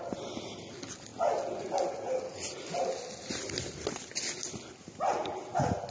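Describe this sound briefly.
Hunting dog barking in short bursts, several times, while it stays on a wounded wild boar in the dark.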